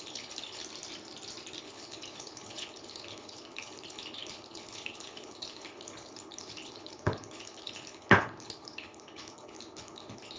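Stone pestle crushing fried chicken into wet chilli sambal in a stone mortar (cobek and ulekan): wet squishing and crackling over a steady hiss, with two sharp stone knocks a little past the middle, the second the louder.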